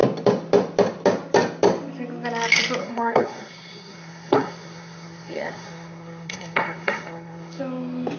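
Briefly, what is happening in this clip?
Iced coffee poured from a metal cocktail shaker full of ice into a plastic cup.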